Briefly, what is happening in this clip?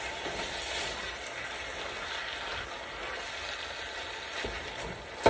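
Ground beef and sliced onions sizzling in a pot as a wooden spoon stirs them.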